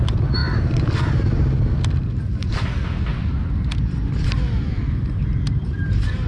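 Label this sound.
wind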